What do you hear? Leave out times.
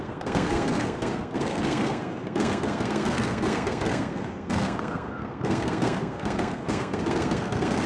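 Aerial fireworks display: shells launching and bursting in rapid succession, loud booms overlapping with crackling, nearly without a pause.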